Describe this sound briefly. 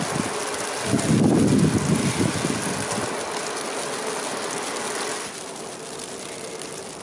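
Street traffic on a snowy, slushy road: a steady hiss of tyres.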